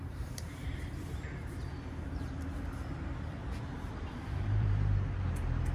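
Outdoor ambience with a steady low rumble that gets louder about four and a half seconds in.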